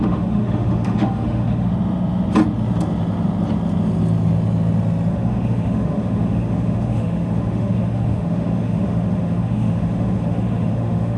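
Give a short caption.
John Deere 35C compact excavator's diesel engine running steadily while its hydraulics work the arm and bucket in gravel, with two sharp knocks from the working gear.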